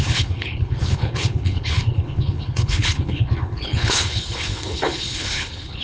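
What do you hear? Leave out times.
A cleaver shaving and chopping the fibrous husk off a coconut.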